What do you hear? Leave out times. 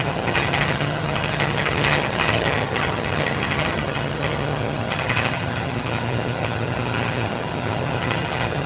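Scania K310UB city bus heard from inside the cabin while driving: its rear-mounted diesel engine and driveline drone steadily under road and tyre noise, with scattered rattles from the body and fittings.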